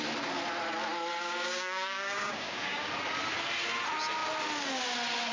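Formula One cars at speed on the circuit during practice: one engine note climbs steadily in pitch for about two seconds and then breaks off, and another car's note rises and then drops away as it passes.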